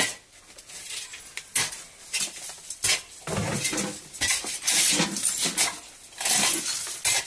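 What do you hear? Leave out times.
Scraping and sharp clinks of a shovel and a mattock working gravel and broken rock, in irregular strokes.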